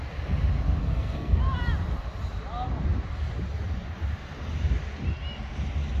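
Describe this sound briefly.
Wind buffeting the microphone in a low rumble, with shouting voices on a football pitch.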